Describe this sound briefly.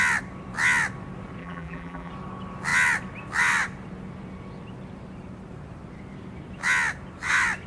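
House crow cawing: short, harsh caws in quick runs of two to six.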